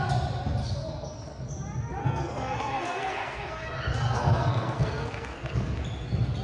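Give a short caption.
Live basketball play on a hardwood gym court: the ball bouncing as it is dribbled, running feet and short squeaks, and players and spectators calling out, all echoing in the large hall.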